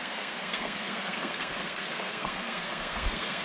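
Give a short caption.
Steady rush of a small creek and the waterfall cascading over rock ledges just ahead, with a few faint clicks scattered through it.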